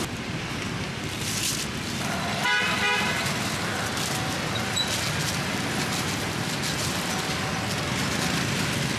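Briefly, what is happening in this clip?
Steady street traffic from passing road vehicles.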